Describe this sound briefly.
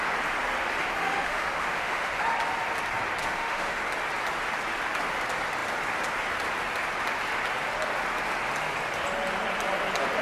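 Audience applauding steadily and without a break.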